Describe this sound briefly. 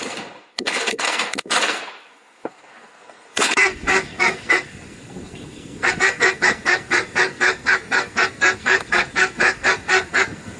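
Duck quacks: a few scattered calls, a brief lull.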